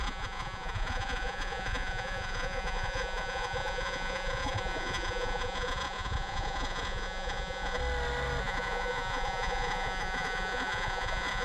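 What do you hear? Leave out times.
Esky Honey Bee CT electric RC helicopter in flight, its motor and rotor whining steadily, the pitch wavering up and down with the throttle.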